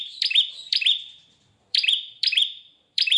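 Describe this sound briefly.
Ashy tailorbird (Orthotomus ruficeps) singing.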